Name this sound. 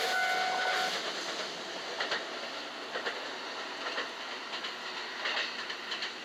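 train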